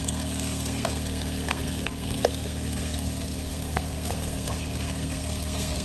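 Rabbit meat with basil stir-frying in an electric wok, sizzling steadily. A white plastic spoon stirs through it, giving a few sharp clicks and scrapes against the pan, the loudest about two and a half seconds in.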